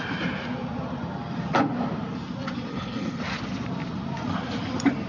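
Two sharp clicks from handling a headlight bulb's plastic wiring connector, the louder one about one and a half seconds in and a smaller one about three seconds later, over a steady background hiss.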